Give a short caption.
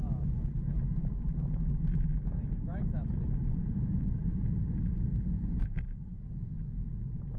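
Wind rushing over the microphone of a bicycle-mounted camera on a fast descent at about 30 km/h, a steady low rumble.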